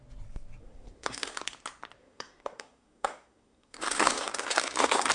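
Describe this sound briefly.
Plastic bag of dried lentils crinkling as it is handled and turned in the hands, in several long bursts.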